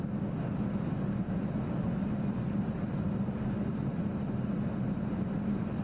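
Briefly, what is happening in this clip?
Steady in-flight drone of an airliner as heard inside the cabin: engine and airflow noise with a strong, even low hum, unchanging throughout.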